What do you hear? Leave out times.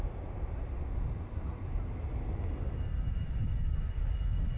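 Jet engine rumble of an Airbus A320-family airliner climbing out after takeoff.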